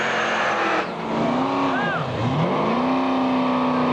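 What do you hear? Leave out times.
Street-racing cars revving hard and accelerating away, the engine pitch climbing and falling several times.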